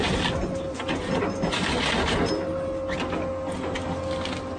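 Hydraulic forestry machine working its crane and grapple head among felled logs: a steady hydraulic whine over the engine's hum, with clattering and knocking of wood and metal that peaks near the start and again about two seconds in.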